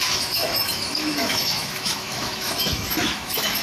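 A short, faint animal call about a second in, rising then falling in pitch, over low background noise with a few soft knocks.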